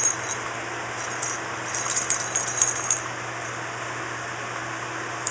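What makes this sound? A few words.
cat toy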